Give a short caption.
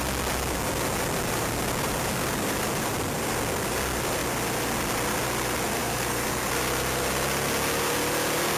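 Off-road vehicle engine running while riding a dirt trail, under a loud, steady rushing noise.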